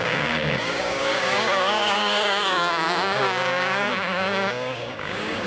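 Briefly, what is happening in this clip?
Several motocross bikes' engines revving hard as they race, their pitch rising and falling with throttle and gear changes.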